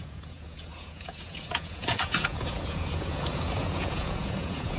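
Dry firewood sticks clacking against each other and the clay stove as they are laid over a small, newly lit fire: a few sharp knocks about two seconds in and another near the end, over a low rumble.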